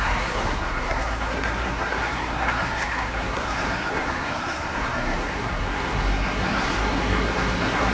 Rapallo, in front of train station - piazza ambience
a man watering a a flower bed in front of the station. heavy traffic at the road crossing. bells in the distance are played manually by a man in the church tower.